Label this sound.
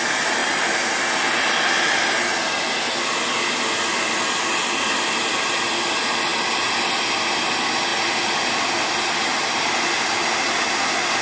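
hair dryer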